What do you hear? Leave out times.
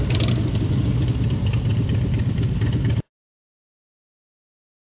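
Harley-Davidson bagger's V-twin engine running under way on a winding climb, its engine speed rising and falling through the bends.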